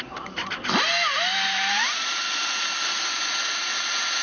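Pneumatic cut-off tool (straight air die grinder with a small cutoff wheel) running free, with its air motor freshly oiled. It gives two short bursts of air hiss, then about a second in it spins up with a rising whine that wavers briefly and settles into a steady high whine over the rush of exhaust air.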